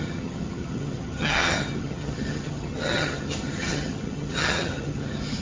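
A woman breathing hard under exertion: short, noisy breaths about every second and a half.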